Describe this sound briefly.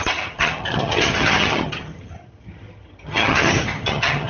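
Wooden fly-shuttle handloom at work: rapid clattering and knocking of the shuttle being thrown and the batten beating up. It comes in three bursts with two short pauses between them.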